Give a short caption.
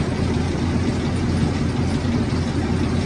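A steady low mechanical hum with a faint steady tone in it, unchanging throughout.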